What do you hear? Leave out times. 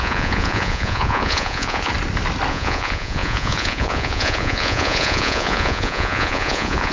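Downhill mountain bike ridden fast over dirt and rocks, heard from a handlebar-mounted camera: wind buffeting the microphone and tyres rumbling on the trail, with frequent clattering knocks from the bike over bumps and rocks.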